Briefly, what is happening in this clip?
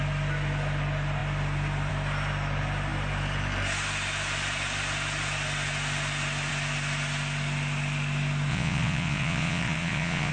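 Automatic vertical form-fill-seal powder packing machine with auger filler running: a steady mechanical hum with strong low motor tones.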